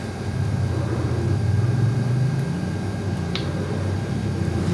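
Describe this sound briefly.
Distant engine of a small motor vehicle outside, a low drone that slowly grows louder with a wavering pitch; it sounded like a four-wheeler, and a neighbour's car was the other guess.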